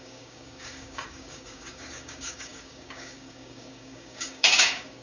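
Knife cutting a small lime by hand: soft, uneven scraping and slicing strokes, then one louder, sharp slicing sound a little before the end as the blade goes through.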